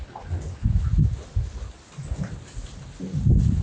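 Beef cattle in a barn pen, with irregular low thuds and rustling as the animals shift about, loudest about a second in and again near the end.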